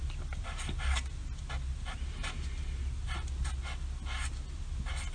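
Blue Sharpie felt-tip marker writing on paper: a string of short, scratchy strokes forming letters, over a low steady hum.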